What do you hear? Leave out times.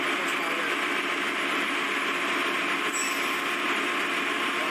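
Loud, steady machinery noise of a ship's engine room, an even wash of sound with a faint steady tone running under it, unchanged throughout.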